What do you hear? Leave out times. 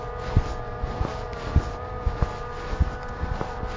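A camera drone's propellers whining steadily with a slight waver, over constant irregular knocks and rattles of a mountain bike riding rough trail.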